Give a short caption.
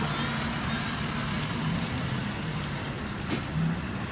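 Diesel engine of a medium-duty box truck pulling away at low speed, slowly growing fainter.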